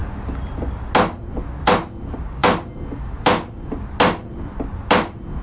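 Hammer striking a mild-steel background punch with filed teeth into a carved wooden panel, texturing the recessed background of the carving. A steady series of hard whacks, one about every three-quarters of a second, starting about half a second in.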